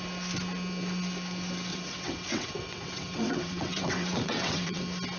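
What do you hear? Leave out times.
Caucasian Ovcharka puppies scuffling and mouthing at a broom's bristles on a plywood floor: scattered scrapes, rustles and small knocks.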